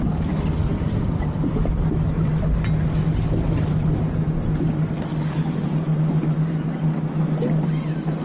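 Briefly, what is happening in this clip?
Steady low hum of a boat's idling motor, with wind and water noise.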